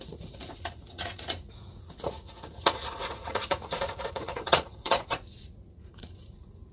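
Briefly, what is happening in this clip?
Paper photograph burning while held in the hand: faint crackling and rustling.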